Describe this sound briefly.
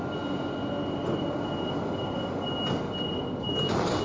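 Madrid Metro series 8000 train standing at a platform: a steady hum under a thin high-pitched tone.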